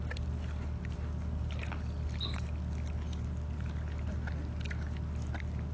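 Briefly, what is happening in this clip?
German Shepherd chewing and crunching raw chicken bones.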